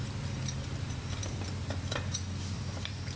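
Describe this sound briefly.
Scattered light metal clicks and clinks from a J-Power three-piece adjustable rear camber arm as it is handled and its threaded middle adjuster is turned to set the arm's length.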